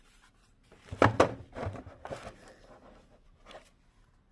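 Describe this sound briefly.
Handling noise as a plastic monitor light bar and its clamp are moved about in a cardboard box: scattered clicks, light knocks and rustling of packaging.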